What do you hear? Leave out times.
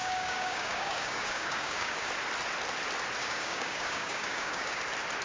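Audience applauding.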